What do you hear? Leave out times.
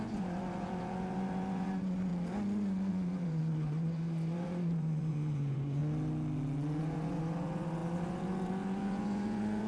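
Onboard sound of a Formula F race car's engine.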